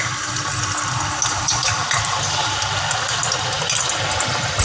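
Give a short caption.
Sliced potatoes deep-frying in hot oil in a steel pan.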